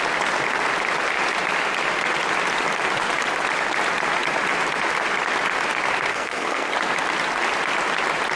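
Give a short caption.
Audience applauding steadily: a dense, unbroken patter of hand clapping.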